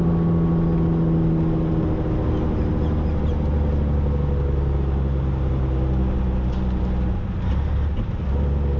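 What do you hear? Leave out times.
Semi truck's diesel engine heard from inside the cab, running under load as the truck is driven through several gear changes, the engine note breaking off briefly at each shift and picking up again at a new pitch.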